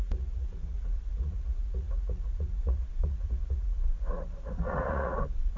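Close-up soldering of wires onto a terminal in a plastic toy body, with a steady low rumble, a run of small clicks, and a short hiss about four and a half seconds in, followed by a sharp click.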